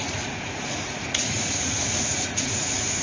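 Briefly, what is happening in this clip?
Compressed-air paint spray gun hissing steadily as it sprays a car bumper.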